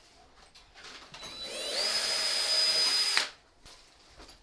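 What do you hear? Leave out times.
Cordless drill driving drywall screws through plastic J-channel into the wall.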